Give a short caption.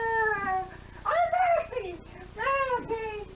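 A high voice wailing in long, wavering cries.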